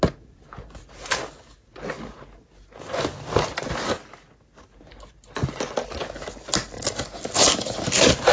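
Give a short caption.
Cardboard hot cocoa box being opened and paper drink-mix packets handled and torn, with tearing and crinkling in irregular bursts and sharp clicks.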